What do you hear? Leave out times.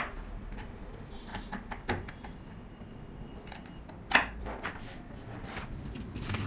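Refrigerant charging hoses and a brass manifold gauge set being handled on a table: scattered clicks and light knocks of the fittings.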